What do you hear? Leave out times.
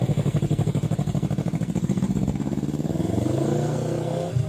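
Motorcycle engine running with a loud, rapid pulsing exhaust as the bike pulls away.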